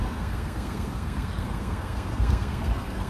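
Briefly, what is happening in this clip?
Road traffic on the street alongside.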